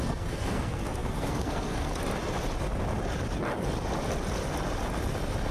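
Wind buffeting the microphone of a moving vehicle, a loud steady low rumble with road and engine noise mixed in.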